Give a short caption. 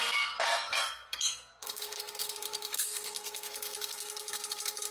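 A 20-ton hydraulic shop press bearing down on a welded steel test piece: fast, even metallic clicking over a steady hum.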